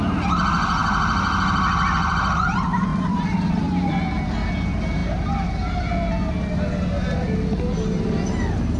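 A siren holding a high tone for a couple of seconds, then winding slowly down in pitch over several seconds, with a brief wavering tone near the end. Underneath runs the steady low drone of a Can-Am side-by-side's engine.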